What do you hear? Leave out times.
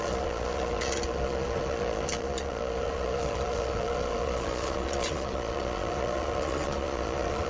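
A jet fuel truck's hose reel rewinding the delivery hose, its drive running with a steady drone over the truck's running engine. A few light clicks and knocks of the hose and nozzle come through it.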